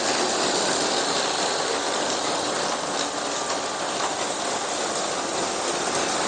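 Two battery-powered Lego trains, including the Lego City Passenger Train 60337, running steadily on plastic Lego track: the small motors whining with the wheels rolling over the rails.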